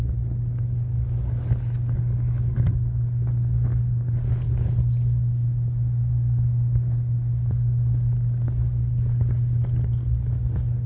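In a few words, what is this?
traffic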